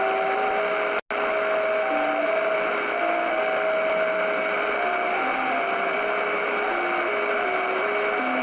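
JT65 digital-mode signals received in SSB on a Tecsun PL-600 shortwave radio: two or more overlapping streams of pure tones, each holding a note and then stepping to another about three times a second, over steady band hiss, with a faint steady whistle higher up. The audio drops out for an instant about a second in.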